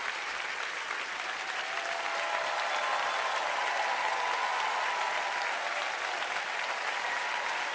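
A large theatre audience applauding steadily, the clapping growing slowly louder.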